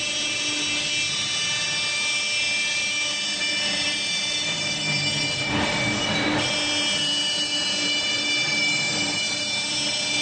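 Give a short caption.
Laguna Swift CNC router's spindle running with a steady high whine as its bit routes lettering into half-inch plywood, with the dust extraction running alongside.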